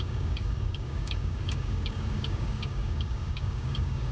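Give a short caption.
Car driving, with steady low road and engine rumble heard inside the cabin, and a light, regular ticking through the first two-thirds.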